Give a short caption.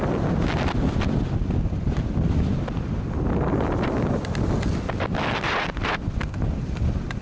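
Wind rushing over the microphone of a camera carried by a skier running downhill. Under it is the hiss and scrape of skis sliding on packed snow, which swells in surges as the skier turns.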